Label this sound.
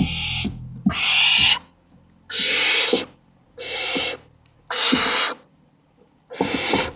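barn owl chick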